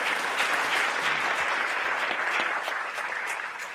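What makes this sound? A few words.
audience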